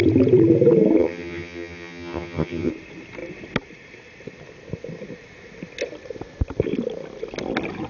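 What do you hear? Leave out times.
Underwater sound at the camera.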